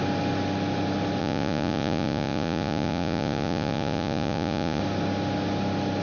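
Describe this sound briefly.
Light aircraft's piston engine and propeller running steadily.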